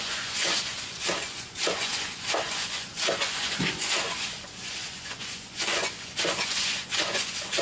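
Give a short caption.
Pig fodder greens being chopped by hand.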